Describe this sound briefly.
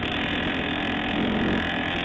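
Dirt bike engine running continuously under throttle on a trail ride.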